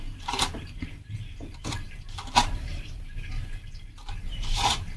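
A few faint, short soft taps over a low hum as dollops of yogurt are spooned onto the layered rice of a biryani in a steel pot.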